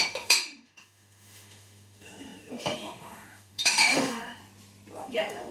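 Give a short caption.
Bowls and kitchenware clattering and clinking in several short bursts as someone rummages through a lower kitchen cupboard, over a low steady hum.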